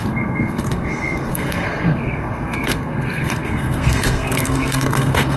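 A small knife blade slitting the packing tape on a cardboard mailing box, with a few sharp clicks and scrapes about two and a half seconds in and a quicker run of them in the second half.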